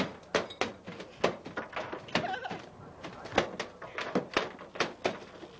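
Irregular knocks and thuds of work on a fibreglass fishing-boat deck around a landed tuna, with a short gliding call-like sound about two seconds in.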